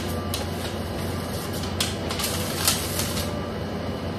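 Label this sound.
packaging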